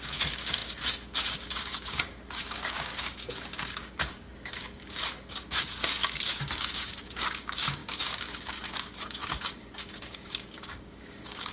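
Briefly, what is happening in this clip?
Aluminium foil crinkling as hands press and smooth a sheet of it over a baking tray, a dense run of crackles with a few brief pauses.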